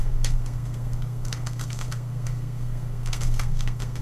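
A stickerless MoYu Redi Cube being turned by hand: a quick, irregular run of plastic clicks as its corners are twisted through a short move sequence.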